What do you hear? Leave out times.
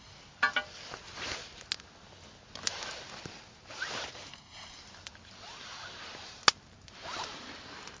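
Handling of an aluminium mess tin on a wire camp grill: its lid is taken off and set down, with light metallic clinks and knocks and glove and clothing rustle.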